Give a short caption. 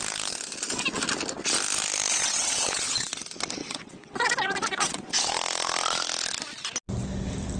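Electric demolition hammer (jackhammer) chiselling into an old concrete sidewalk slab.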